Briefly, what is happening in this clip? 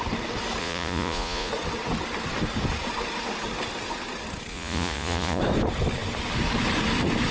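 Riding noise from a mountain bike moving fast over a trail.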